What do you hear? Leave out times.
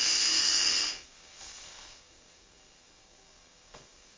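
A drag on a Smoant Naboo sub-ohm vape kit.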